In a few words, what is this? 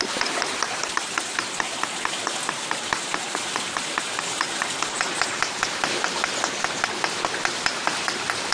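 hand tool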